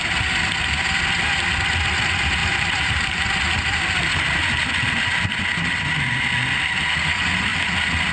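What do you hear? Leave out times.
Vaterra Twin Hammers RC rock racer driving over grass, its electric motor and drivetrain running, as picked up by its onboard camera: a steady high tone over rough noise.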